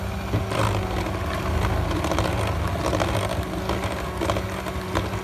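Electric hand mixer running steadily, its twin wire beaters whisking plumcake batter in a glass bowl, with scattered sharp clicks over the steady hum.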